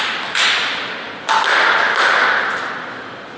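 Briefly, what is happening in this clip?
Table tennis ball clicking off the table and the players' paddles in several quick rallies, each a run of sharp ticks with a short echo, broken by brief pauses between points.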